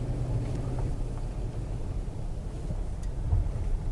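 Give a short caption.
A car driving slowly, heard from inside the cabin: a steady low rumble of engine and road noise.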